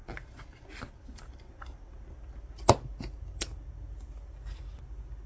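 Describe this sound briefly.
Plastic pry tool scraping and clicking along the edge of an iPhone 14 Pro's display as the screen is pried from the frame.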